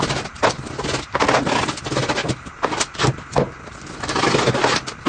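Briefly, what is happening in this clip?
Knife cutting raw chicken breast into strips, with irregular sharp taps and soft slicing sounds between.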